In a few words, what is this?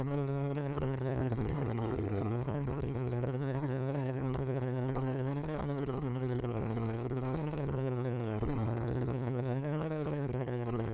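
quadcopter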